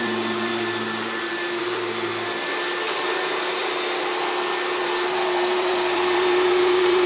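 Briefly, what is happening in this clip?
Hoover Turbopower 3 U2880 upright vacuum cleaner running, a steady motor drone with a constant mid-pitched tone.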